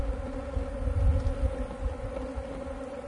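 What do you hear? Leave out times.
Leafcutter bees buzzing, a steady hum.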